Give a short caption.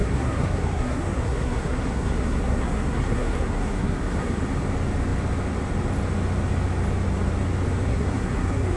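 Ship's engines and machinery running: a steady low rumble with a constant hum.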